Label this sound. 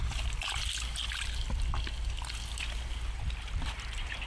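splashing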